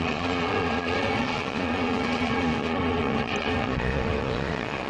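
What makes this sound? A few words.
train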